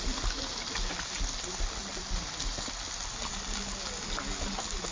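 Beefburger, pineapple rings and banana pieces sizzling gently in a frying pan: a steady soft hiss with scattered small crackles.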